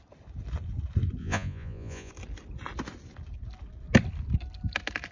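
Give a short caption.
Hooked blade on a long wooden pole chopping into mandacaru cactus branches: a series of sharp cracking strikes, irregularly spaced.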